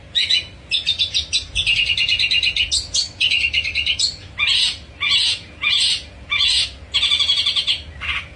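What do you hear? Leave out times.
Caged songbird singing long strings of fast rattling trills and chirps.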